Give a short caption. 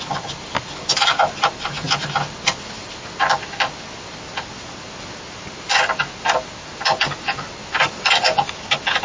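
Scattered small clicks, taps and knocks of metal bolts, screws and tools being handled during lathe assembly work.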